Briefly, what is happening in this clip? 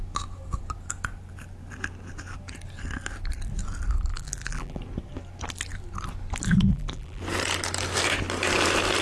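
Peanuts being chewed and crunched close to the microphone, with many short crackly crunches. A few longer, denser stretches of noise, one of them as a hand scoops more peanuts out of the jar.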